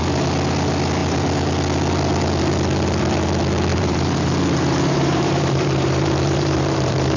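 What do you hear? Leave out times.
Small-block Chevy 350 V8 in a mini pulling tractor, running steadily at idle shortly after a cold start from sitting three months.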